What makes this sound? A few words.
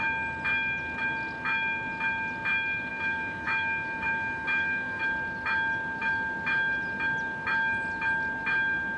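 crossing bell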